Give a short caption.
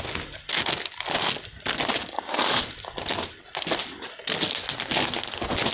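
Footsteps crunching on a gravel trail, one quick step after another.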